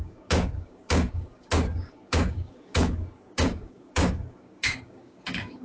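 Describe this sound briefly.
Hand hammer striking a glowing steel knife blank on an anvil.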